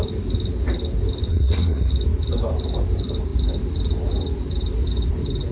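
A cricket chirping faintly and steadily, about two chirps a second, over a low, even rumble.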